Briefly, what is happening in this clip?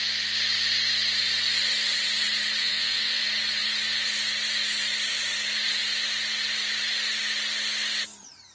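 Pressure washer running with a foam cannon, spraying soap foam onto a pickup: a steady motor-and-pump hum under the loud hiss of the foam spray.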